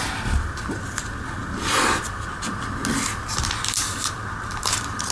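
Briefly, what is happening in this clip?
Origami paper being folded and creased by hand: crisp, irregular rustles and crinkles, with sharp scrapes as folds are pressed flat.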